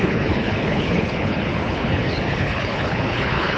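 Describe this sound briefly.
Jet airliner engine noise. First comes a steady rush from a United Boeing 787 arriving.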